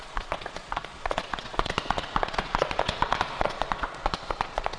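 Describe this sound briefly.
Footsteps of several people walking together on a hard floor: many quick, overlapping taps.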